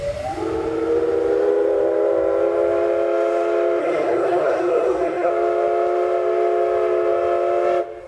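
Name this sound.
steam locomotive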